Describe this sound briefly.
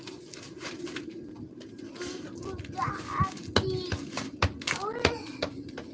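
A toddler's voice babbling and calling out without clear words, with scattered sharp knocks.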